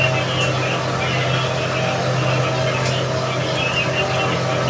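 A dog eating curd rice from a bowl, with soft mouth sounds and a few faint clicks, over a steady low hum.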